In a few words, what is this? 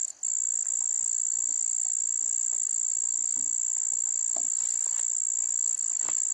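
insects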